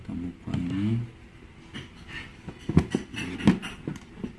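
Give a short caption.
Scattered small clicks and taps of hand tools and fingers on a tablet's casing and parts during disassembly.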